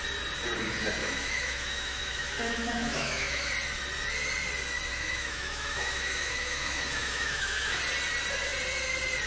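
Small indoor FPV racing drones buzzing, a high motor whine that rises and falls with throttle over a steady hiss.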